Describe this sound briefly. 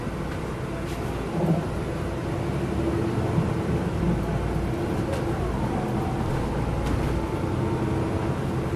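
Interior of a 2010 NABI 416.15 transit bus under way: its Cummins ISL9 inline-six diesel and road noise run steadily.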